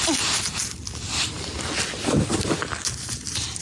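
Powdery snow crunching and crackling in short irregular bursts as plastic toy figurines are moved and pressed into it by hand, with a brief voice-like sound at the very start.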